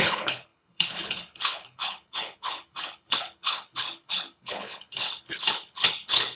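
Metal-on-metal grating in an even rhythm of about three strokes a second: the threaded front ring nut of an antique Husqvarna cast-iron meat grinder being unscrewed by hand in short twists, its rusty threads scraping.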